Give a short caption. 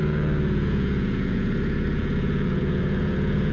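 Single-engine floatplane's piston engine and propeller running steadily, heard from inside the cockpit.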